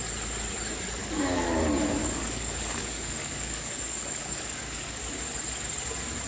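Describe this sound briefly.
Steady high-pitched insect drone.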